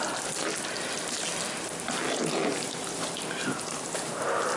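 Chopsticks stirring and lifting instant noodles in a pot of mala broth: soft wet squishing with light clicks of the chopsticks against the pot, a little louder about two and a half seconds in.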